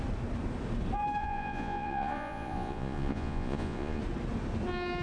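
Train horn sounding twice over the steady rumble of a running train. The first blast lasts about a second and a half and changes pitch near its end. A second, lower-pitched blast comes near the end.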